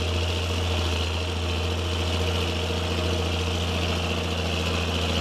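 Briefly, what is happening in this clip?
Ford TW25 tractor's six-cylinder diesel engine running steadily under load, pulling a mounted plough through heavy, wet ground.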